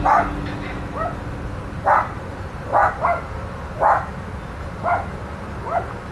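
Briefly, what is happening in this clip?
West Highland White Terrier puppies yapping.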